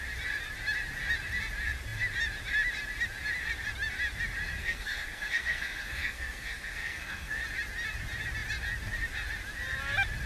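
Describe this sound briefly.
A large flock of lesser Canada geese calling at a distance: a steady chorus of many overlapping honks and cackles.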